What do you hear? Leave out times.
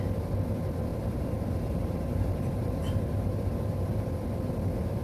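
Steady low rumble with a constant machine hum, and a few faint short chirps over it.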